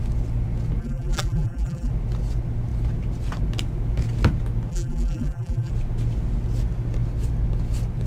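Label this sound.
trading cards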